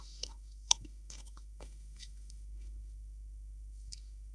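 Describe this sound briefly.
Close-miked bites and chewing of a hard, brittle slab: sharp cracks and crunches at irregular intervals, over a steady low hum.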